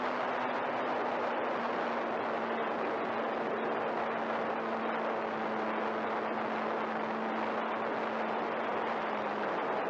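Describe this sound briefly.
Onboard sound of a Flyzone Switch RC plane in flight: a steady rush of wind over the airframe.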